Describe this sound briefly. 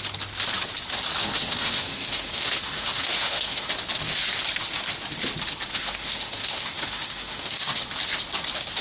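Young Labrador puppies scrabbling over newspaper: a continuous dense crinkling and rustling of paper under many small paws, with a few faint puppy squeaks.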